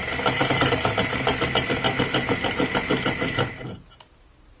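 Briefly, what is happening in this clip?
Electric drill with a masonry bit grinding through a ceramic toilet tank lid to enlarge its hole, running loud and steady.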